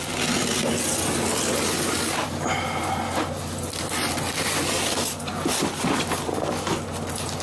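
Packing tape on a cardboard box being slit and torn open, with irregular scraping and rustling of cardboard as the box flaps are worked open near the end.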